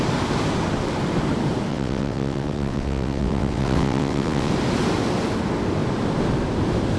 so direct..so strong so blue
Red Sea Governate, Egypt